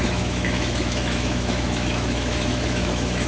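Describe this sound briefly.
Water from a filter return pouring and splashing steadily into a large open fish tank, over a steady low hum.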